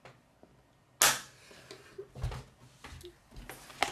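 Plastic K'nex pieces snapping together, with one loud sharp click about a second in, followed by a few quieter clicks and knocks of the plastic parts.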